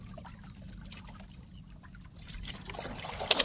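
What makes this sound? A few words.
water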